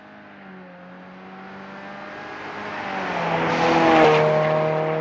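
A 2020 Subaru Ascent's turbocharged 2.4-litre flat-four, breathing through a Nameless Performance muffler-delete catback exhaust and mid-pipe, approaches and passes at speed. The exhaust note grows steadily louder, drops in pitch with a rush of tyre noise as the car goes by about four seconds in, then fades as it drives away.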